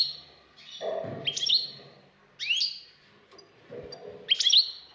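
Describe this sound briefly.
European goldfinch singing.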